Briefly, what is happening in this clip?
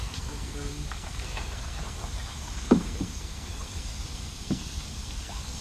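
Kayak paddling on calm water: the paddle dipping and dripping, with a few sharp knocks.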